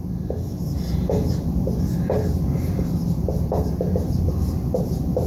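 Dry-erase marker writing on a whiteboard: a string of short, irregular squeaks and taps from the pen strokes, starting about half a second in, over a steady low room hum.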